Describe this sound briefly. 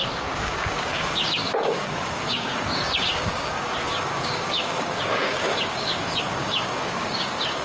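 A magnesium and strontium chloride hexahydrate thermite-type mix catching and burning with a hiss.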